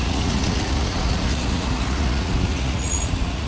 Sound effects > Vehicles
A bus stopping by in Tampere, Finland. Recorded with OnePlus Nord 4.
bus, transportation, vehicle